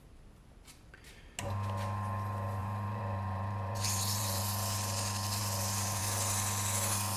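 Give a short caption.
A few light clicks.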